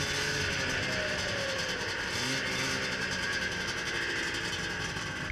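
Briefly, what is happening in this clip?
Ski-Doo 583 snowmobile's two-stroke twin engine on piped exhaust, revving up and easing off again and again as it is ridden.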